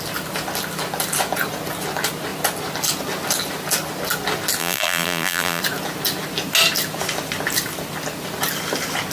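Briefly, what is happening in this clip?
Close-miked eating sounds from fish and rice eaten by hand: irregular mouth clicks and chewing, with occasional louder clinks of fingers and food against steel plates.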